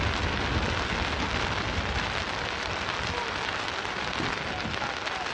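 Aerial firework shell's falling glitter stars, a dense, steady crackle of many fine pops that thins slowly, with a low rumble from the burst at the start.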